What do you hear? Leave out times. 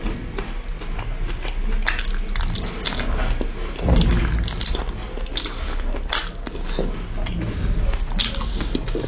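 Chewing and biting of chicken devil momos in their red semi-gravy: soft mouth sounds with a few sharp clicks and smacks scattered through.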